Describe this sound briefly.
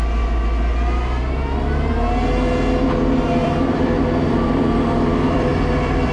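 Kubota tractor's diesel engine running at high rpm with the PTO-driven snow blower engaged and throwing snow, heard from inside the cab.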